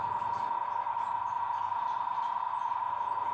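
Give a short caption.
Sound-fitted model Class 37 diesel locomotive's sound decoder starting up through its small speaker.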